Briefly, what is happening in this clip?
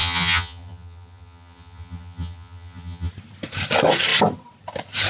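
Large sheets of Maja Design scrapbooking paper rustling and sliding against each other as they are handled and turned over, in several short bursts.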